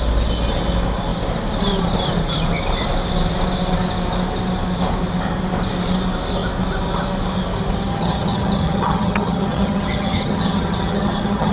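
Outdoor ambience: a low steady hum with scattered faint high chirps, and a single sharp click near the end. No peacock call is heard.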